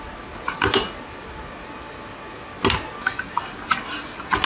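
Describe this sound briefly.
Scattered sharp clicks of a computer mouse, including two quick double clicks.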